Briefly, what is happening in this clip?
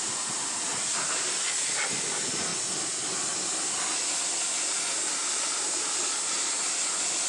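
Pressure-washer jet spraying a car's seats and floor, a loud steady hiss of water.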